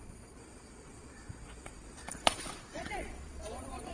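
A single sharp crack of a cricket bat striking a tennis ball about two and a half seconds in, followed by faint distant voices.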